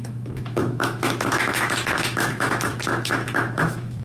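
A small audience clapping for about three seconds, starting about a second in, some claps loud and close. A steady low hum runs underneath.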